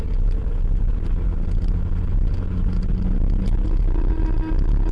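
Engine and road rumble of a moving car heard from inside its cabin: a steady, loud low rumble with the engine's hum shifting in pitch partway through.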